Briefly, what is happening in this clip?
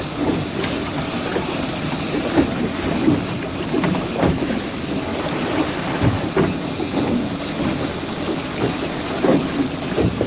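Steady wind and water noise on an open boat at sea, with scattered knocks and thumps.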